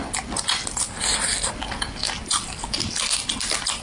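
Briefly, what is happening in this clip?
Close-miked eating of a boiled prawn: irregular sharp crunches and crackles of shell being pulled apart and chewed.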